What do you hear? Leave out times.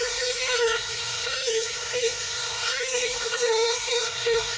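Handheld rotary tool running at high speed with a small abrasive sanding bit held against carved wood, a steady high whine that wavers slightly in pitch as the bit is pressed in and eased off while rounding and smoothing the wood.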